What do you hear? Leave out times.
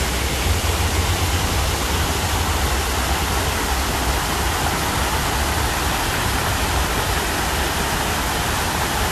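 Artificial rock waterfall.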